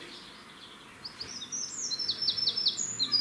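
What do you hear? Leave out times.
Eurasian wren singing: two loud bursts of rapid high-pitched notes and trills.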